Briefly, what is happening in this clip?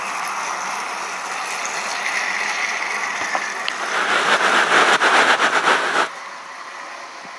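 Motorized toy train running on plastic track.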